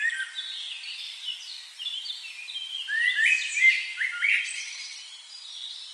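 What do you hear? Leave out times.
Songbirds chirping and singing in short bursts of quick rising and falling notes, with brief pauses between phrases.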